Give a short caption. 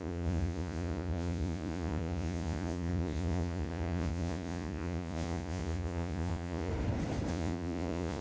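Coal hopper cars rolling past: a steady, loud rumble of steel wheels on the rails with repeated clicking over the rail joints.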